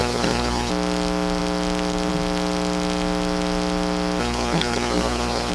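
Steady electrical hum, a mains-type buzz with a crackling hiss over it.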